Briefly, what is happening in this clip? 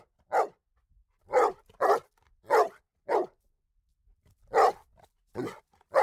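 A ridgeback–bullmastiff cross dog barking loudly and repeatedly.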